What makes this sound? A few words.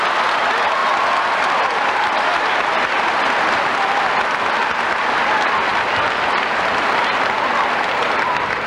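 applause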